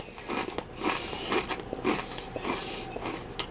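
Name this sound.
chewing crisps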